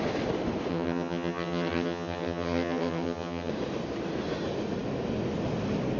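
Freight train cars, empty centerbeam flatcars and a boxcar, rolling past at speed: a steady rumble with clatter of steel wheels on the rails. The last car goes by about five seconds in.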